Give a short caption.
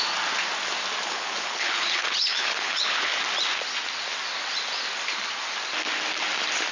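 Steady rain falling.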